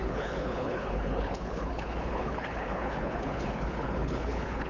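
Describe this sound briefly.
Ice hockey rink ambience: skates scraping on the ice, stick and puck clicks and spectators talking.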